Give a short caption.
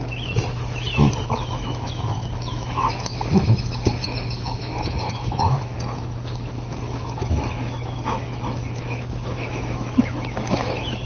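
Two dogs play-fighting: scattered short grunts and growl-like noises with scuffling.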